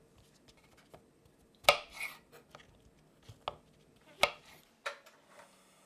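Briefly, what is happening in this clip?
A chef's knife cutting chestnut mushrooms into quarters on a wooden cutting board.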